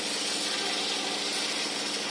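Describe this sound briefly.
Large circular saw blade of a homemade sawmill table spinning with a steady drone, ripping timber into beams.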